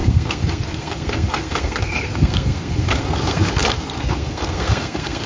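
Opened plastic snack bag of corn snacks being handled: dense crinkling and rattling over a low rumble, with a couple of sharper crackles about three and three and a half seconds in.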